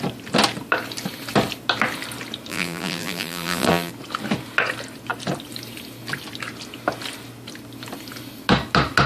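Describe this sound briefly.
A spoon stirring thick, chunky chicken pot pie filling in a ceramic crock pot insert: irregular scrapes and clicks against the crock.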